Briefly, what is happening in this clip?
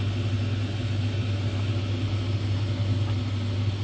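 Steady low hum with a constant hiss over it, unchanging throughout, like a kitchen motor running.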